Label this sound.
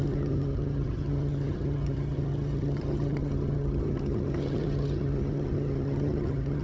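motorcycle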